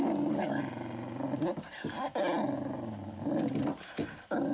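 Russian hunting spaniel begging for food with long, low drawn-out vocal sounds, several in a row with short breaks between them.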